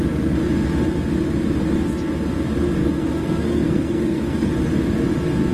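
Jet airliner's engines and airflow heard inside the passenger cabin while taxiing: a steady low rumble with a faint steady whine above it.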